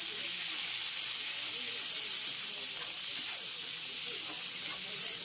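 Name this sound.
frying pork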